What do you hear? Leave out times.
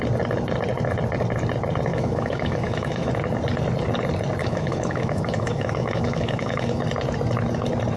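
Water bubbling inside a wooden bong as a long hit is drawn through it.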